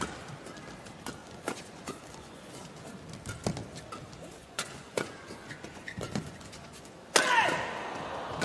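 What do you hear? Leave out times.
Badminton rally.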